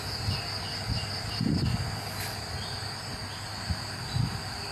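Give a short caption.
Steady high-pitched insect chirring, with a few scattered knocks and bumps.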